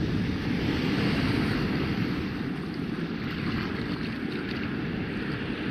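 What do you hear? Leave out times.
Wind buffeting the microphone as a steady low rumble, over the wash of ocean surf.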